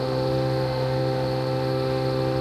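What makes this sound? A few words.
outboard motor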